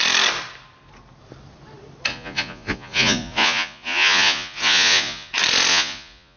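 Cordless impact wrench hammering in a run of short bursts, about half a second each, with a few light clicks between them. It is driving finger-started mounting bolts up into the winch's nuts to tighten them.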